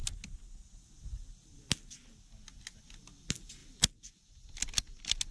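Bergara B-14R .22 LR bolt-action rifle being fired and worked: sharp cracks, the two loudest about two seconds apart, with quicker clicks of the bolt being cycled between shots.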